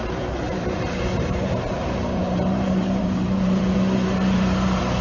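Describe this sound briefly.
Engine of a driverless flatbed truck running steadily at a constant pitch as the runaway truck keeps circling on loose dirt, over a steady rush of wind and tyre noise.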